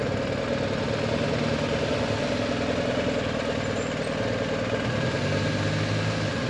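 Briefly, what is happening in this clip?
BMW R 1250 GS Adventure's boxer-twin engine slowing with falling pitch, with wind noise.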